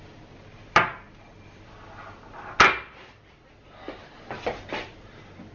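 Kitchen dish clatter: two sharp knocks about two seconds apart, the second and loudest a ceramic bowl being set down on a stone countertop, followed by a few lighter knocks.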